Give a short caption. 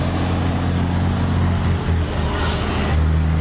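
Heavy truck's diesel engine running steadily at low speed.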